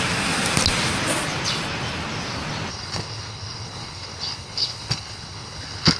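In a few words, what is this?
bird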